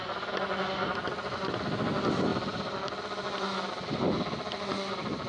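An engine running steadily, with a couple of brief louder noisy swells.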